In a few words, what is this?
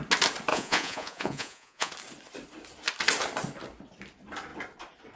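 kittens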